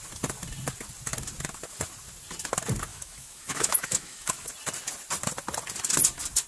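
Whole coconuts knocking against one another and against the metal frame of a motorcycle sidecar as they are lifted out and tossed onto the ground: a quick, uneven run of knocks and clunks, with a heavier thud about two and a half seconds in.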